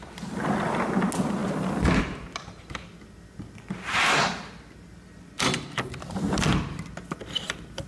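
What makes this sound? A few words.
footsteps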